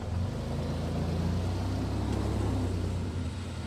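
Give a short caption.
Toyota Land Cruiser FZJ80's straight-six engine running under load while pulling a stuck vehicle out of deep snow on a kinetic recovery rope.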